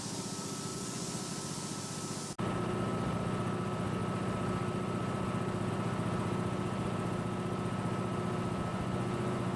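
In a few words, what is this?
air compressor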